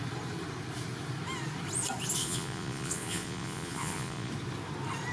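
High-pitched animal squeaks and chirps over a steady low background rumble, with two short, sharp squeals about one and a half and two and a half seconds in.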